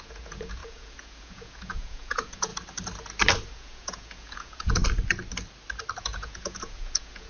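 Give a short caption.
Typing on a computer keyboard: irregular runs of keystroke clicks.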